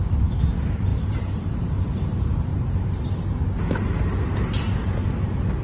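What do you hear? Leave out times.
A kitten meowing a few times in short, high calls.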